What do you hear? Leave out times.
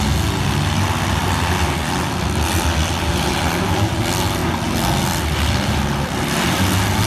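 Engines of several four-cylinder demolition derby cars running and revving together, with several sharp bangs of cars hitting each other.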